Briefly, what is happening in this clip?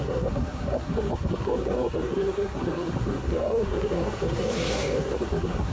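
Honda Activa 5G scooter's single-cylinder 110 cc engine running at cruising speed, its drone wavering slightly in pitch, with wind buffeting the microphone.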